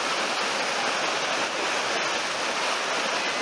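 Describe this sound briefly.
Wave pool running: artificial waves breaking and rushing across the pool in a steady, loud wash of churning water.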